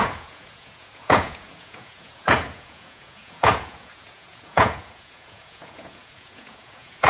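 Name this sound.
hammering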